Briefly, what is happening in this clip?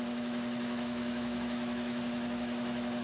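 Steady, unchanging hum with a faint hiss underneath: small-room tone with no speech.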